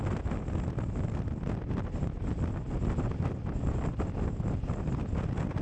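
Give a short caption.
Steady wind rush on the microphone of a BMW F 850 GS motorcycle being ridden, with engine and road noise underneath.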